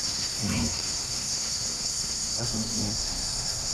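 Steady, high-pitched buzzing chorus of insects such as crickets or cicadas, with two brief low voice sounds.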